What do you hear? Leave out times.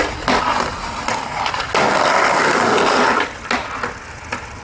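Skateboard wheels rolling on concrete, swelling and fading, broken by many sharp clacks of the board popping and landing.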